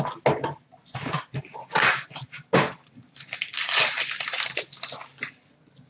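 A foil trading-card pack being torn open and its wrapper crinkled. Scattered taps and rustles of cards come first, then about two seconds of continuous crinkling.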